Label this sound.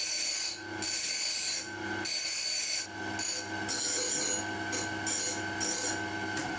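electric motor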